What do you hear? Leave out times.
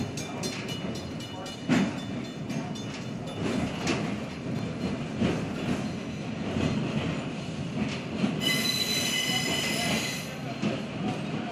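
Steam-hauled train's cars rolling along, heard from the caboose, with the wheels clattering and rattling over the rails.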